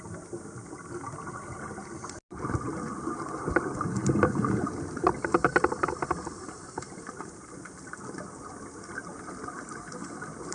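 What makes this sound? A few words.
scuba bubbles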